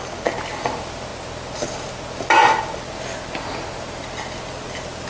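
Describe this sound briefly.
A wooden spatula knocking and scraping in a stainless steel pan of roasted gram dal: a few light ticks.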